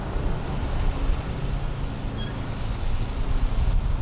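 Road traffic, cars and pickup trucks, driving past, mixed with steady wind noise on the microphone.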